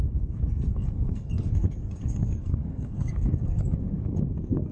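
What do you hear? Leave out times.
Hooves of a pair of ponies clip-clopping at a trot on a paved road as they pull a wagon, over a low rumble.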